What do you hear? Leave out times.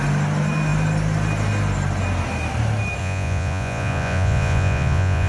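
Kaystar 3.5-ton off-road forklift's engine idling steadily.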